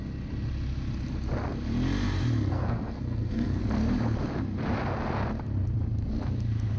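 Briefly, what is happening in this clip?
ATV (four-wheeler) engine running under load while riding snowy trails, its pitch rising and falling as the throttle changes.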